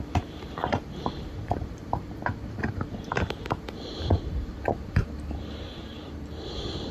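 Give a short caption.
A dog gnawing and chewing on something hard, making irregular sharp clicks and crunches.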